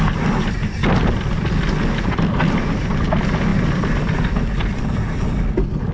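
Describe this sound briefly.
Mountain bike riding a dirt singletrack: knobby tyres rolling over packed dirt, with steady wind rumble on the bike-mounted microphone and scattered knocks as the bike hits bumps.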